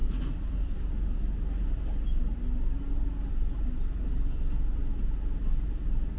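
Street traffic noise: a steady low rumble of road vehicles.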